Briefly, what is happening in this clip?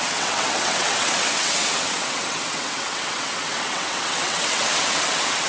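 Ocean surf breaking and washing up a sandy beach: a continuous rush of water that swells and eases as each wave comes in.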